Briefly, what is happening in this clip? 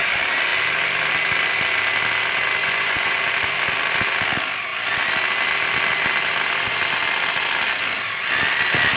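Hammer drill running under load, boring a row of holes into a wall along a marked outline to cut an opening for a fan coil unit duct.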